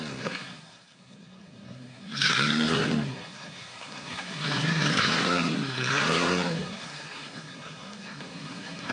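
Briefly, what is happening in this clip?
Off-road SUV engines revving hard in repeated bursts.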